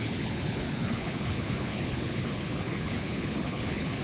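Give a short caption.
Water pouring over an overflowing small dam: a steady rushing noise.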